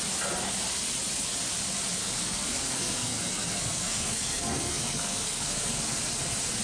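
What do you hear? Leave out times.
Mark VII ChoiceWash XT car wash gantry spraying water over a car.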